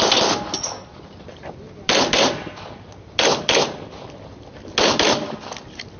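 Beretta 92 9mm pistol firing in quick double taps. There are pairs of sharp shots a fraction of a second apart, a new pair every second and a half or so, with a slightly quieter pair near the end.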